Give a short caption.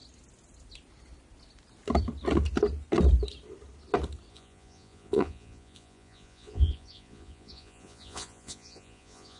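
Intermittent hand-work sounds of plastic hose fittings and connectors being handled and fitted: scattered clicks and knocks.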